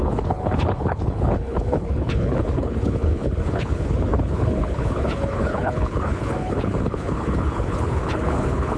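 Wind buffeting the microphone of a camera in a moving car, a loud, gusty rumble over the car's road noise.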